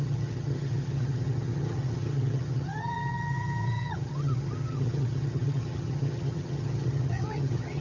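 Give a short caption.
Motorboat engine running at a steady drone while towing, with water rushing past the hull.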